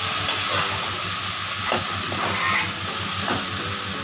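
Boiled rice sizzling as it stir-fries in a hot kadhai, a steel ladle scraping through it and clinking against the pan a few times.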